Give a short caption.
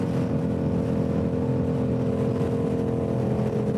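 Yamaha R7's parallel-twin engine running through a Toce full-system exhaust while the bike is ridden at a steady cruise. Its note sinks slowly.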